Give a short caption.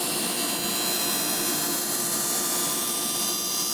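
Skate-sharpening machine running: a steady motor hum with the grinding wheel hissing against a hockey skate's steel blade.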